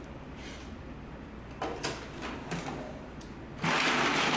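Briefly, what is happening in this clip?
A few light clicks as a food processor's lid and feed-tube pusher are fitted.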